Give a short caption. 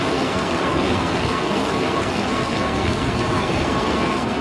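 Steady road traffic noise: motor vehicles passing on a road, heard from a moving bicycle.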